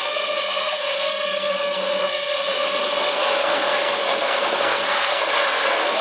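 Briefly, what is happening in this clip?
DJI FPV drone's motors and propellers whining in flight, heard from a camera mounted on the drone: a steady buzzing hum whose pitch wavers slightly, over a rush of air.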